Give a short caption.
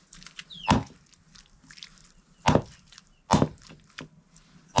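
A blade chopping buffalo meat for curry.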